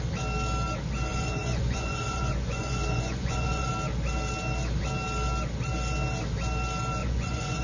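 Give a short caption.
Laguna laser engraver working on a bamboo board: a steady whir with a motor whine that switches on and off evenly over and over as the laser head moves back and forth.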